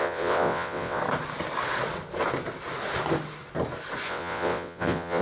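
Lining paper rustling as it is unrolled across a wooden pasting table, smoothed flat and lifted by hand, with a sharp tap about four and a half seconds in.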